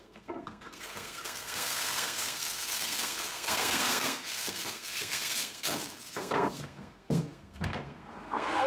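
Aluminium kitchen foil being pulled off its roll and crinkled: a dense rustling hiss, loudest about three and a half seconds in, followed by a couple of sharp clicks.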